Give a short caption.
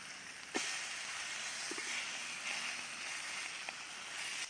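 Masala-coated murrel fish frying in oil on a flat iron pan, a steady sizzle.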